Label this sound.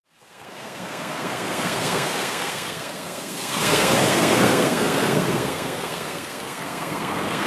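ocean waves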